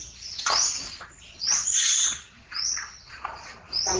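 Macaque crying out in distress: a run of short, high-pitched squeals, each sliding down in pitch, the loudest about two seconds in.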